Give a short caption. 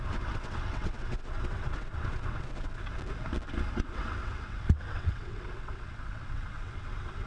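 BMW R1200GS Adventure's boxer-twin engine running as the bike rides over a loose gravel track, with occasional knocks.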